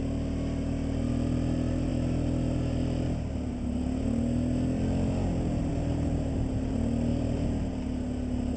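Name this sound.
ATV engine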